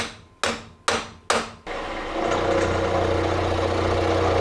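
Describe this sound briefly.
Four sharp knocks.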